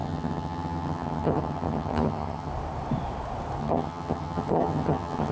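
Irregular knocks and clicks of parts being handled against a plastic kayak hull, about seven in all, the sharpest a little past halfway, over a steady low hum.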